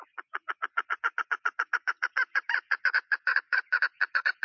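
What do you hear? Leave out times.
Chukar partridge calling.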